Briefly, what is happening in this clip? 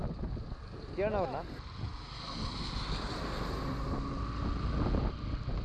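Motorcycle riding on a wet road.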